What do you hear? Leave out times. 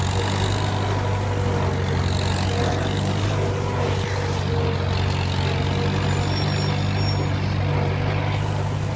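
Farmall M tractor's four-cylinder engine running steadily while pulling a wheel hay rake across a field, a constant low drone with no change in speed.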